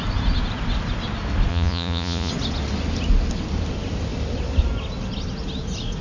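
Birds chirping outdoors: a few quick high calls about one and a half seconds in and again near the end, over a steady low rumble of outdoor background noise.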